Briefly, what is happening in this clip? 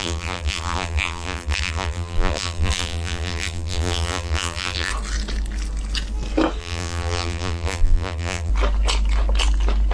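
Close-miked chewing of spicy braised pork intestine: a dense, continuous run of short mouth clicks and bites. A steady low hum runs underneath.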